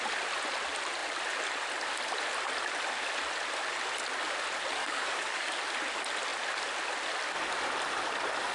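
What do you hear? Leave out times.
Shallow rocky stream running steadily over stones, with a few faint ticks now and then.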